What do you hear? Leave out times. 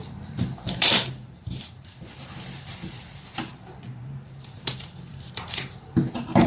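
Clear adhesive tape being pulled off its roll, torn and pressed onto crinkly plastic foil.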